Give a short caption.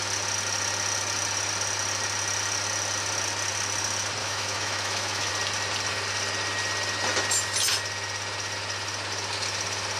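Scattered clicks and knocks as a part is fitted into a metal lathe's chuck.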